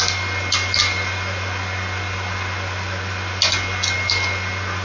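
Computer keyboard keystrokes: a few sharp clicks about the first second, then another short run of clicks a little past halfway, over a steady low electrical hum.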